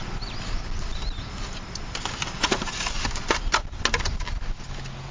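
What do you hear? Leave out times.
Clatter and knocks.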